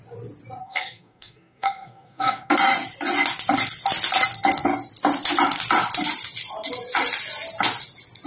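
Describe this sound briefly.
Green chillies sizzling in hot oil in a non-stick frying pan, with a wooden spatula stirring them and knocking and scraping against the pan in many short, irregular strokes.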